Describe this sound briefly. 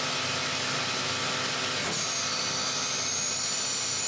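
Dairy milking system running its wash cycle.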